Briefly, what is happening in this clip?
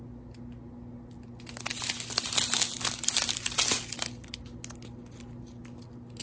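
Small plastic bags of diamond-painting drills crinkling as they are handled.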